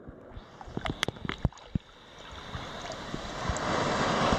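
Sea water sloshing and bubbling around a camera dipped in and out at the surface: muffled under water with a scatter of clicks and pops, then a swelling wash of splashing as it comes up, which cuts off abruptly near the end.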